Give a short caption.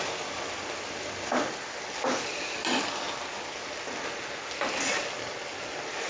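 Wooden spoon stirring ground coconut paste into cooked mixed vegetables in a nonstick pan: about seven short, irregular scrapes and knocks of the spoon against the pan, over a faint steady hiss from the simmering pan.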